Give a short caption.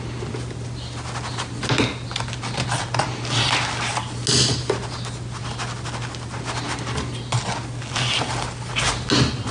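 Nylon MOLLE webbing straps being pulled and worked through a pouch and a rigid panel: scattered rustling and scraping of fabric, with a few sharp knocks.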